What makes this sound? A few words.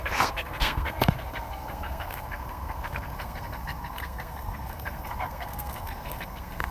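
dog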